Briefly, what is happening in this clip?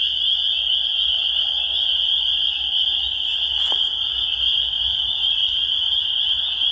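A dense, steady chorus of spring peepers, many high peeps overlapping into one continuous shrill ring.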